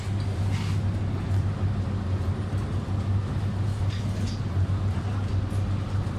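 Steady low drone of diesel machinery, the idling tractor engine and the sugarcane grab crane's drive, with a few brief crackles about half a second, one second and four seconds in.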